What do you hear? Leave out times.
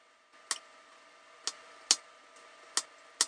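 Chef's knife knocking on a checkerboard wooden cutting board as it slices strips of peel off a sweet potato.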